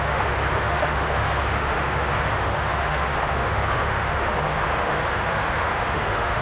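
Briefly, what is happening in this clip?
Shallow river water flowing over a rocky bed: a steady, even rush of water with a low rumble underneath.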